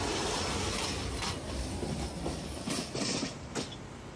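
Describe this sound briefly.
KTM diesel multiple unit running past close alongside on the adjacent track, its wheels clacking over rail joints.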